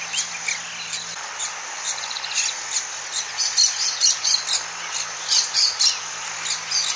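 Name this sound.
birds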